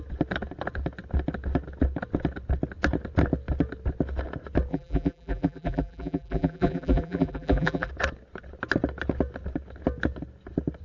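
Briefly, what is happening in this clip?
Footsteps of people walking briskly over dry grass and pine-needle-covered ground.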